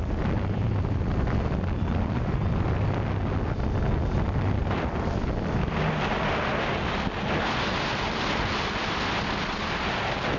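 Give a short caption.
Motors and propellers of a DJI Phantom 2 quadcopter, heard through the GoPro mounted on it: a steady hum mixed with wind noise on the microphone.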